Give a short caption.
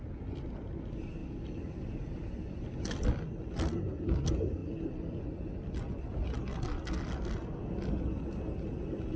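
Velomobile rolling along a cycle path: a steady low rumble from the ride, broken by scattered sharp clicks and rattles, a few of them in quick clusters.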